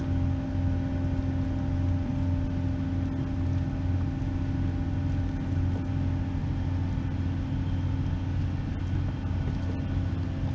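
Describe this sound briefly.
Steady, unbroken drone of large ship machinery, an engine or generator running, with a constant low hum over a fluttering rumble.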